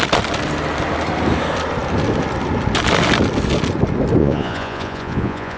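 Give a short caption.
Riding a bicycle in traffic: wind noise on the microphone and road rumble.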